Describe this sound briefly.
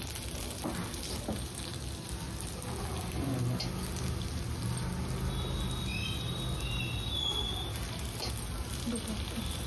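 Small urad dal vadas frying in hot oil, a steady sizzle. A few sharp clicks sound over it.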